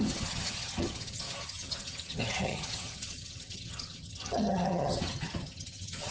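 Olive oil and melting butter sizzling and bubbling in a nonstick frying pan on medium-high heat, a steady hiss. A short hum of a voice is heard about four and a half seconds in.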